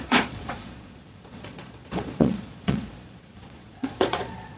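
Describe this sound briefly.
Plastic food storage boxes knocking and clicking as they are lifted out of a refrigerator and set down on a table: a series of light, irregular knocks with short rustles between them.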